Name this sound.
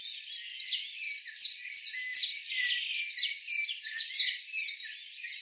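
birds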